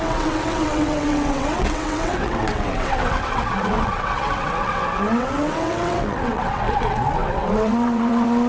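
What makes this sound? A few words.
car engine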